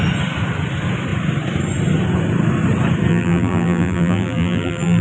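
Steady low rumble of road traffic mixed with general room noise, with no distinct single event.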